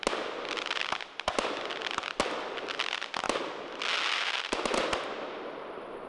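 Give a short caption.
Large fireworks display.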